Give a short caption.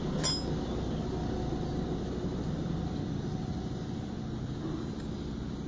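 Three sharp metallic clinks about half-way through, as a tool and the pin bolt of a Honda Shine's front disc brake caliper are handled. A low, steady background rumble of road traffic runs underneath.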